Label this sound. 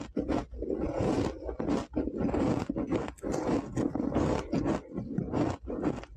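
ice chewing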